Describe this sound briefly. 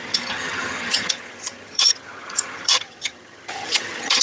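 Thin wooden strips and small hand tools being picked up, laid down and knocked against a metal table saw top: an irregular run of sharp clicks and clatters.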